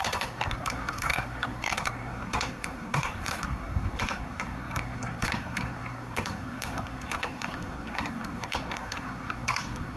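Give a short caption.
Keys of a Tt eSports Commander mechanical-feel gaming keyboard being pressed and typed on: scattered single key clicks.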